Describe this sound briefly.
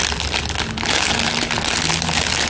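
Thin clear plastic bread bag crinkling as it is handled.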